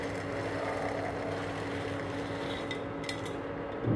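Fried boondi pouring from a steel bowl into sugar syrup in a non-stick kadhai, then a spatula stirring and scraping them through the syrup, over a steady hum. A few sharp clicks come a little past the middle, and a louder knock just before the end.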